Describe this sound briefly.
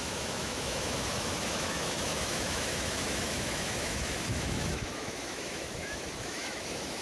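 Ocean surf washing onto a sandy beach in a continuous rush, with wind gusting on the microphone.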